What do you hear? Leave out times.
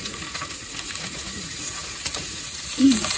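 Sliced meat sizzling as it fries in a steel frying pan on a camp stove and is stirred with chopsticks. Light clicks and taps come first.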